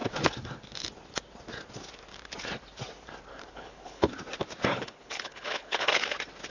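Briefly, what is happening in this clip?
Hand-handling noises on a workbench as two-part epoxy is applied to a bolt.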